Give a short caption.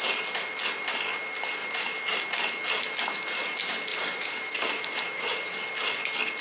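Stone roller of an ammi grinding slab crushing roasted horse gram, chillies and shallots into a coarse paste: irregular clicking and knocking of stone on stone and grain.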